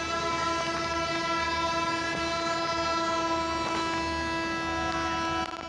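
Railway locomotive horn held in one long, steady blast, with a few sharp knocks near the end.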